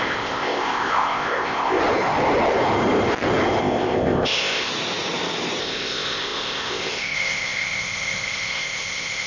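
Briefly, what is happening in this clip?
F-16 fighter jet engines running on the flight line: a loud, steady turbine whine with a rushing roar under it. The sound changes abruptly several times as different jets are heard.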